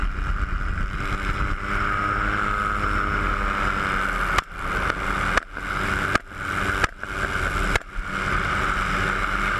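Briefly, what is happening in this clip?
Helicopter turbine whine and rotor noise inside the open-door cabin, with wind rush.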